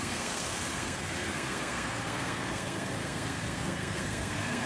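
Steady outdoor background noise with a low rumble, even in level throughout.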